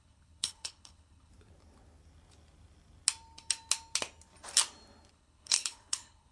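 Hand crimping tool clicking as its jaws close on open-barrel wire terminals: two sharp metallic clicks about half a second in, a quick run of about six clicks near the middle, and a few more around two thirds through, some leaving a short ring.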